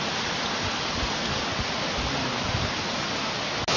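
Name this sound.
stream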